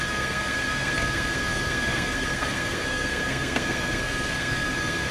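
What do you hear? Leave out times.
Helicopter turbine engine and main rotor running steadily with the aircraft on the ground, heard from inside the cabin.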